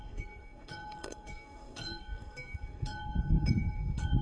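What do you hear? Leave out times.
AŽD 71 level-crossing warning bell ringing in quick, even strokes while the red warning light flashes, signalling that the crossing is closed.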